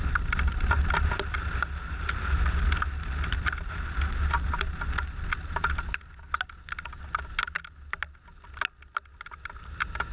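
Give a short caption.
Wind rushing over the action camera's microphone on a Suzuki Burgman 650 maxi-scooter riding a wet road in rain, with a constant patter of sharp ticks from raindrops hitting the camera.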